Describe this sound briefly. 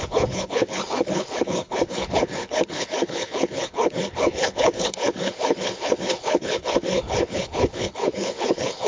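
Tajima G-SAW 240 Japanese folding pull-saw cutting through a thick branch in quick, even strokes.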